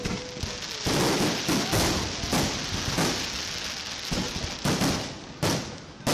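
Aerial fireworks shells bursting overhead: a string of loud bangs, roughly one to two a second, over a continuous rumble.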